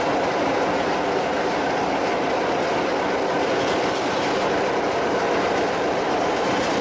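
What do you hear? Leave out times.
BR Class 33 diesel locomotive D6575 passing close by, its Sulzer eight-cylinder engine running under a train of coaches.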